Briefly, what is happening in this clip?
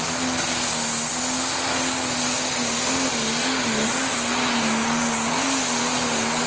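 A Pro Stock pulling tractor's turbocharged diesel engine at full throttle under load while it drags the sled. The steady, loud engine note wavers slightly in pitch.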